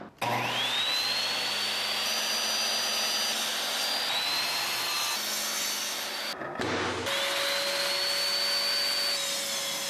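Ryobi miter saw motor spinning up with a rising whine and cutting through a scrap 2x4, twice: a long run of about six seconds, a short stop with a click, then a second run of about three seconds.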